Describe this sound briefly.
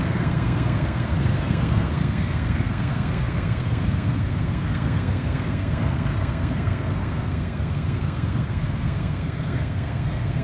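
Steady low rumbling background noise, even throughout, with no distinct calls or knocks standing out.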